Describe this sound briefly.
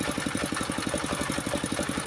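Engine of a mobile circular sawmill running steadily to drive a large circular saw blade, with a few short higher bursts of noise as the blade cuts through timber.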